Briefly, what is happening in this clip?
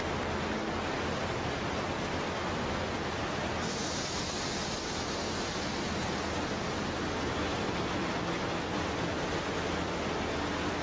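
High-pressure car-wash wand spraying with a steady hiss. A mobile phone rings over it.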